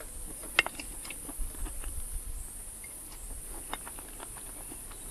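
Steady high-pitched insect chorus, with a few scattered clicks and a brief low rumble about one and a half seconds in.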